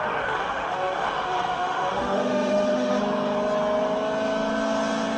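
Rally car engine running hard on a snowy stage, its note climbing steadily as it accelerates, over a rush of tyre and road noise.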